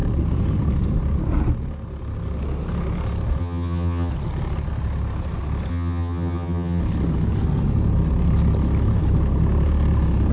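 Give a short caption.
2017 Evinrude E-TEC 90 hp two-stroke outboard running steadily at trolling speed, a low rumble with a steady hum above it.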